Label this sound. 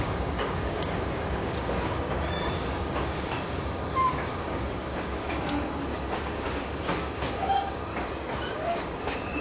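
freight train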